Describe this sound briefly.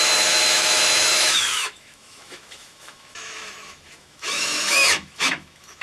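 Cordless drill driving a screw through a plywood door into a small wood block.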